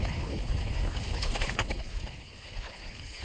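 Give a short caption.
Wind rushing over the camera microphone and the rattle of a downhill mountain bike running fast over a rough dirt trail, with a few brief dips in level.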